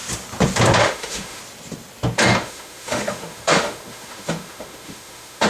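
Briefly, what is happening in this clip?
Someone rummaging through an open refrigerator: irregular knocks and clatter of jars and containers being moved about, with quieter gaps between.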